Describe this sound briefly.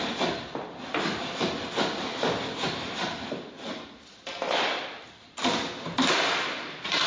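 Hammering.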